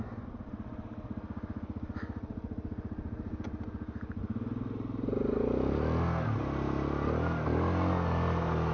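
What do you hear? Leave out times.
ATV engine running at a low, even speed.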